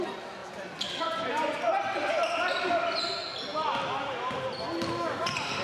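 Basketball game sounds in a gym: a ball dribbling on the hardwood court under players and spectators calling out.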